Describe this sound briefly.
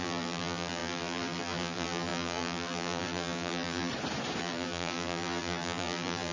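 Waterfall and small cascades rushing over rocks: a steady, unbroken hiss of falling water.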